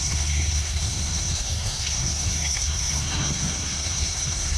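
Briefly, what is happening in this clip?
Garden hose pistol-grip spray nozzle spraying water steadily onto a wet dog, a continuous hiss of the spray with water splashing and running off onto concrete, over a steady low rumble.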